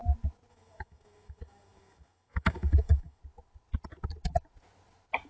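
Computer keyboard typing in four short bursts of keystrokes, each a quick run of sharp clicks with a dull thump beneath, separated by pauses.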